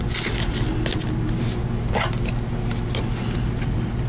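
Trading card being slid into a clear plastic penny sleeve and rigid toploader, giving a few soft plastic rustles and clicks over a steady low hum.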